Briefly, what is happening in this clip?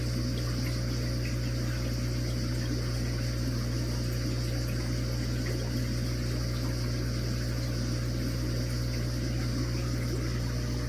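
Aquarium water pump running steadily: a constant low electrical hum with the rush of circulating water.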